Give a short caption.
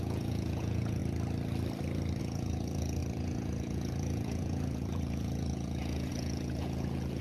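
Boat engine running steadily, its pitch shifting a little in the later part.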